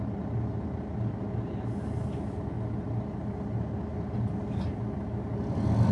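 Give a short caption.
Bus diesel engine (MAN D28 inline-six) heard from inside the rear of a Neoplan Centroliner city bus.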